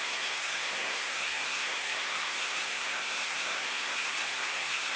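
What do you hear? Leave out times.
General Electric F101 afterburning turbofan running at high power with a steady roar.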